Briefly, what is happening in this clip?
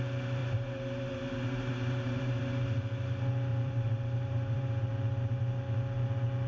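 Tracked 400-plus-horsepower stump-destroyer machine running steadily under load, heard from inside its cab: a deep engine drone with a steady whine over it as the rotary head bores through a stump.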